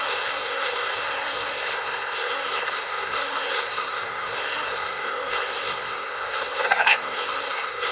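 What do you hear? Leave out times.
Milling machine spindle running with a twist drill boring a hole in an aluminum block.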